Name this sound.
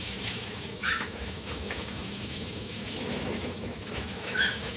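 shower water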